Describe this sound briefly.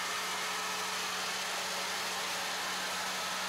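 Kubota ARN460 rice combine running, its diesel engine and machinery giving a steady drone with a constant low hum as it crawls through the paddy on its tracks.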